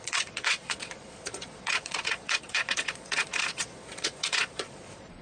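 Plastic lip gloss and lip balm tubes clicking and clattering against each other and a clear acrylic drawer organizer as they are handled and moved, in quick, irregular clicks.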